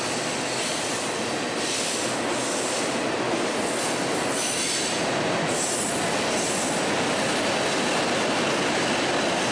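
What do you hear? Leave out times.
Freight cars of a CSX manifest train rolling across a steel truss trestle: a steady loud rumble and rattle of wheels on the rails and bridge deck.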